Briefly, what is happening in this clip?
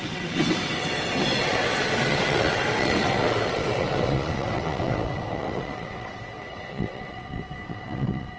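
Dutch level-crossing warning bells ringing steadily while a train approaches on the rails.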